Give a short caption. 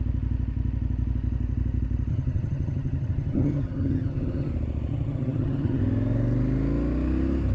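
KTM 1290 Super Adventure R's V-twin, fitted with an Akrapovič slip-on exhaust, idling steadily.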